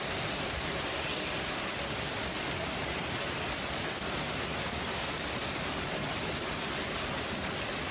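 Hard rain falling on the street and lawn, a steady, even hiss.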